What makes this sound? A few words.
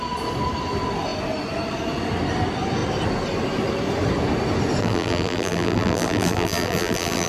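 subway train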